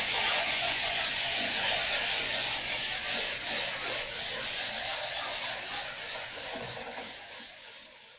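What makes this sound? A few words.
board eraser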